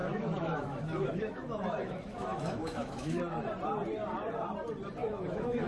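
Several people talking at once in a busy restaurant dining room, with a few light clinks of tableware around the middle.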